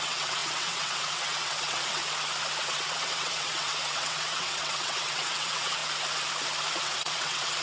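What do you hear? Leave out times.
Steady, even hiss with a faint low hum underneath, unchanging throughout; no bird calls stand out.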